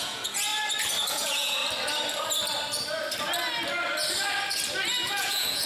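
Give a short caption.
Basketball game sounds echoing in a gymnasium: a ball dribbling on the wooden court under continual shouting and chatter from players and spectators.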